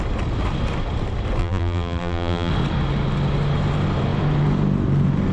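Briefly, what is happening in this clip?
Motorcycle engine running while riding, its pitch rising and falling again and again with the throttle, over steady wind and road noise.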